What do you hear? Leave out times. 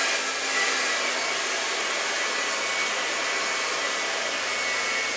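Handheld hair dryer blowing steadily during a blow-dry styling of short hair, a rush of air with a thin motor whine.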